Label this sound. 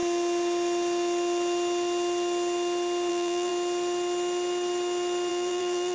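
blender motor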